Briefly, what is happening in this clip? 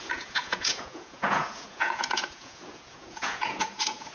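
Metal tools and engine parts clinking and clattering against each other in irregular short knocks, some with a brief ringing tone.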